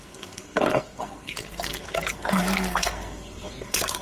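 Water sloshing and splashing in a plastic basin as hands wash soil off freshly pulled cassava roots: a few separate splashes and drips.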